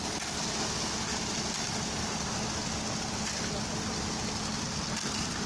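Wet concrete pouring down a transit mixer truck's steel chute with a steady gritty hiss, over a low steady hum from the truck. A few short sharp clicks break through, about four in all.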